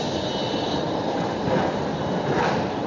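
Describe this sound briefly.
A street tram passing close by on grooved rails set in cobblestones, a steady rolling rumble of wheels on track.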